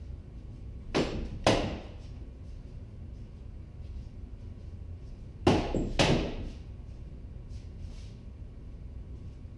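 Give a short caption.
Rattan sword striking a pell post.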